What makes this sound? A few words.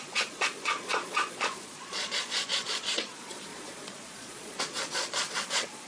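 ink pad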